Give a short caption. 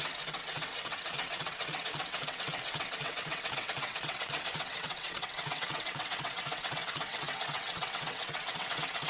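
Vintage Singer sewing machine running steadily, stitching a seam in shirt fabric with a fast, even clatter of the needle mechanism.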